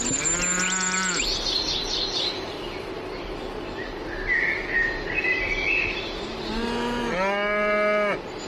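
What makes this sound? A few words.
cow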